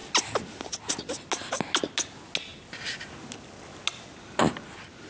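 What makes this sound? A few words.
mouth clicks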